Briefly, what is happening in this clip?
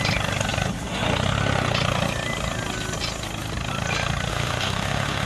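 Miniature toy tractor's motor running steadily as it pulls a seed drill through sand, with a low hum and a few brief dips in level.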